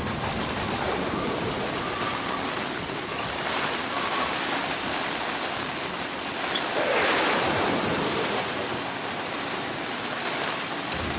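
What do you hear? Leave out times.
Storm-at-sea sound of wind and surf.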